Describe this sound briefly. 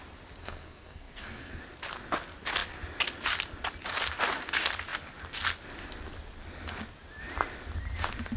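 Footsteps of someone walking a dirt trail covered in dry fallen leaves, each step a soft irregular crunch.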